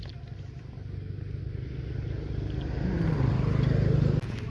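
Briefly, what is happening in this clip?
A small motor vehicle engine runs throughout.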